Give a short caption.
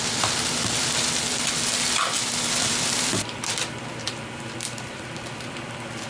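Egg mixture and onions sizzling on a flat steel griddle, with metal tongs and a spatula clicking and scraping against the steel.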